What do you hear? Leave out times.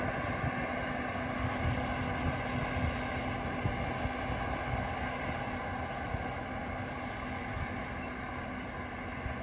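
T-150K tractor's diesel engine working hard under load while pulling a field cultivator.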